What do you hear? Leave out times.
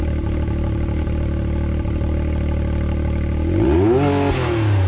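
Can-Am Maverick X3 XRC RR's turbocharged three-cylinder engine idling through a freshly fitted cat-delete exhaust and aftermarket muffler, shortly after a cold start.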